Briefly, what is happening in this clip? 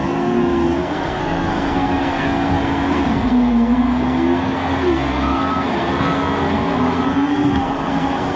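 John Deere 331G compact track loader's diesel engine running under load, its pitch rising and falling as the machine pushes and turns in dirt.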